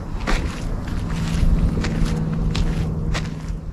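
Footsteps on a dirt trail at a steady walking pace, about two steps a second.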